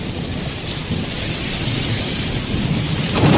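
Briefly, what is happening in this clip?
A rainstorm.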